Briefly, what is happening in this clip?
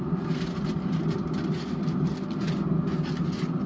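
Aluminium foil crinkling in short bursts as it is peeled back from a foil pan, over a steady low mechanical hum.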